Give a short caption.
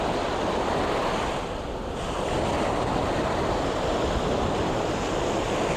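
Small waves breaking and washing up a sandy beach.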